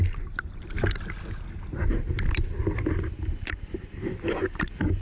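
Swimming-pool water sloshing and splashing right around a camera held at the surface and dipped underwater, with a low churning rumble and irregular sharp splashes.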